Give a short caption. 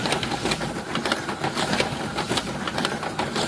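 Slot cars running laps of a plastic track: small electric motors whirring with constant rapid rattling and clicking from the cars over the track.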